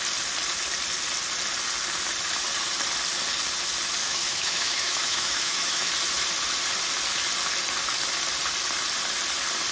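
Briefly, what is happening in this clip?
Flour-coated fish shallow-frying in hot oil in a pan: a steady, even sizzle.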